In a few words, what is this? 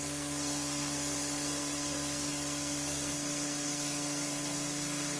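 steam locomotive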